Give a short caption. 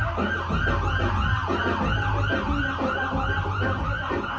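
Police sirens from a passing procession: first a fast warbling siren.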